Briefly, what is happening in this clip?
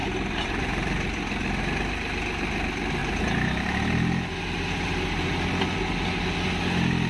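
Swaraj tractor's diesel engine working under load, hauling a loaded sand trailer through wet sand.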